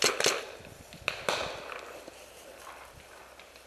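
Two paintball marker shots in quick succession, about a quarter second apart, followed by a fainter crack about a second later.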